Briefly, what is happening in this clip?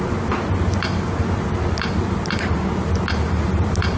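Stylus tapping keys on the touchscreen keyboard of a Wepoy S92 handheld terminal: about a dozen short, sharp clicks at an uneven typing pace.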